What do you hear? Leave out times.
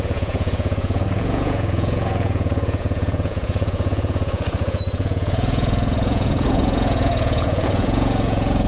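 Suzuki Djebel 125's single-cylinder four-stroke engine running as the bike is ridden.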